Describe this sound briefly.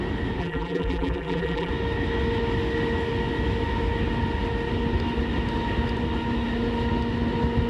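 EMD locomotive in dynamic braking, heard inside the cab: a steady howl of several whining tones over the heavy rumble of the running locomotive.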